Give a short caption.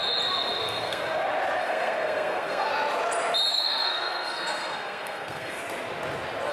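Indistinct voices and chatter echoing around a gymnasium during a pause in a volleyball game, with a volleyball bouncing on the hardwood floor and a couple of brief high squeaks.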